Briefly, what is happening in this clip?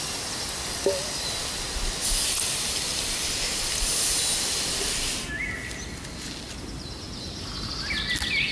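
Hands scraping and rustling dry forest litter and soil over a campfire pit, with scattered small crackles.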